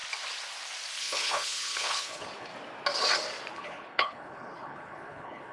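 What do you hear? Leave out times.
Slices of pork belly sizzling in hot oil in a wok.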